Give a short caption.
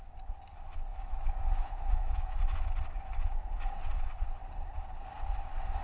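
Wind rumbling on the microphone of a camera riding on a mountain bike at speed on a dirt singletrack, with tyre noise and scattered clicks and rattles from the bike over bumps. A steady mid-pitched buzz runs underneath.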